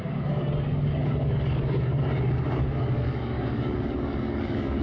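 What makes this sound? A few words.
propeller aircraft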